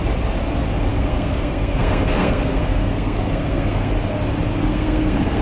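Steady hum and hiss of an electric commuter train standing at a station platform, with rain falling, and a brief hiss about two seconds in.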